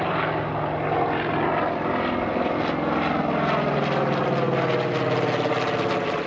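Douglas Skyraider's Wright R-3350 radial piston engine and propeller droning steadily as the plane flies overhead, the pitch sagging a little in the second half as it passes.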